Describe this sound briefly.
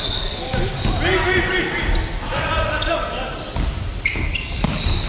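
Indoor volleyball being played in a large, echoing gym: the ball is struck and bounces on the hardwood floor, amid players' indistinct voices calling during the rallies.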